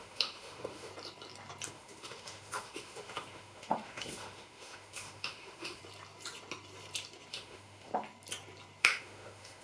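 Close-miked chewing of food: scattered wet mouth clicks and smacks, with one louder smack about eight and a half seconds in as another spoonful goes in.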